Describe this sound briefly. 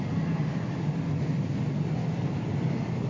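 Steady low drone of the extraction fan drawing air through the duct above a tabletop grill, running without change.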